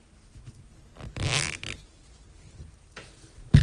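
A rubber engine mounting foot being handled: a short rubbing scrape about one and a half seconds in, then two loud thuds near the end as it is set down on a paper-covered table.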